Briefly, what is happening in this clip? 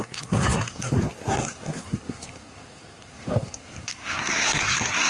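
Handling noise from a spinning reel and rod.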